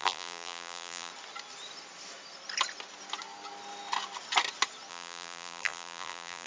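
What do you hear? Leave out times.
Scattered crinkling, rustling and clicking of clear plastic masking sheet and tape being spread and smoothed over a windshield.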